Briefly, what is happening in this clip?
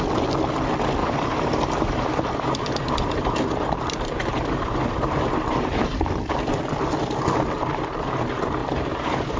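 A 2018 Fatback Rhino FLT fat bike riding over loose, rocky desert singletrack: its 26x4.8 Maxxis Colossus tyres crunching over gravel and stones, with wind rushing over the camera microphone, a steady dense noise.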